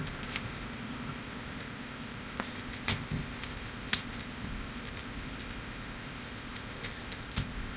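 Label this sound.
clicks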